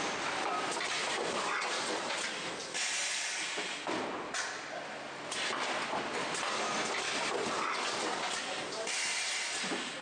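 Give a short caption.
Fully automatic thermoform fill seal packaging machine running: a dense, continuous clatter of short mechanical knocks and clicks over a hiss of air from its pneumatic cylinders as the stations cycle.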